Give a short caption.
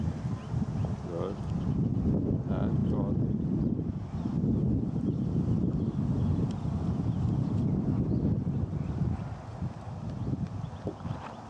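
Wind buffeting the microphone, a dense low rumble that rises and falls, with faint indistinct speech at times.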